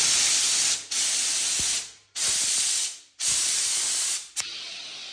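Bieffe Farinelli professional steam generator's hand gun blasting steam in a string of hissing bursts, about one a second, as the trigger is pressed and released; the last burst is weaker.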